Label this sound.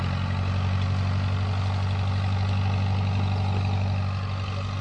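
tractor engine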